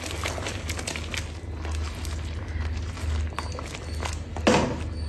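Chicken in masala simmering in a steel pan, with scattered crackles and sputters over a steady low hum. A single sharp metallic knock comes about four and a half seconds in.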